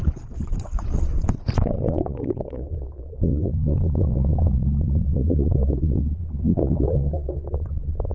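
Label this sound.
underwater water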